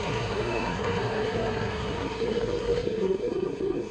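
1000 cc-class race motorcycle engine held at high revs at full speed, heard from on board over heavy wind rush. About two and a half seconds in the pitch drops a little and then wavers up and down several times as the bike slows under braking.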